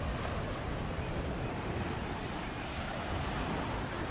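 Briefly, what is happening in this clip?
Steady wind noise rumbling on the microphone over the even rush of waves on a beach.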